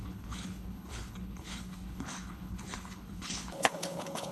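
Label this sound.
kinetic sand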